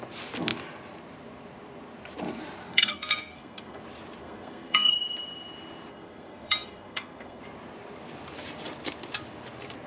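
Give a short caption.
Steel hand tools clinking against metal brake parts as a caliper bracket is fitted.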